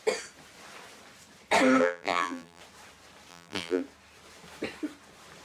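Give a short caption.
A person coughing several times in short separate bursts.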